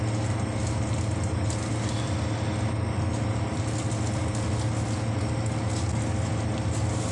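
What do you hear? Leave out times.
Scattered clinks and clicks of a metal spoon against a metal pot as raw meatballs are dropped into water.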